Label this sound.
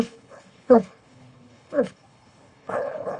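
dog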